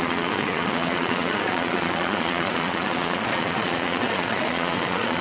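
Automatic sachet-packing machinery for tobacco pouches running: a steady, loud mechanical din.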